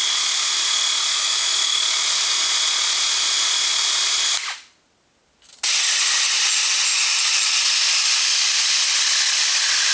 Shaver, Phillips Rotary, In hand and in use.